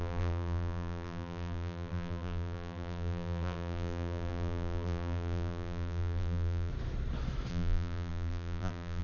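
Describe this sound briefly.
Outdoor street ambience: a steady low rumble of road traffic and vehicles, with people talking in the background and scattered light clicks.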